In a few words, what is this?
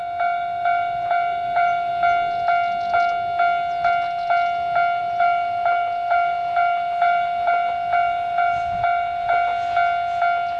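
level crossing bell, train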